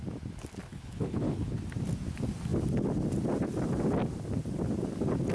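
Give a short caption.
Wind buffeting the camera microphone in uneven gusts, with scattered footsteps and rustling on dry ground and leaves.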